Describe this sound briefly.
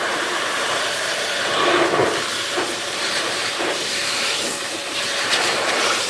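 Pet grooming blower pushing a steady rush of air through its corrugated hose to dry a long-haired cat's coat. The hiss swells and dips as the nozzle moves over the fur.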